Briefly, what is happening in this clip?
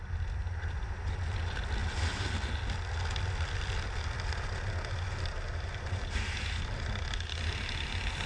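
Wind buffeting a skydiver's helmet-camera microphone: loud rushing wind with a heavy low rumble in freefall.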